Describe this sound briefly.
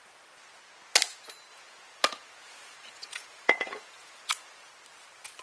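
Hatchet splitting kindling on a wooden chopping block: a long series of sharp, irregularly spaced chops and knocks.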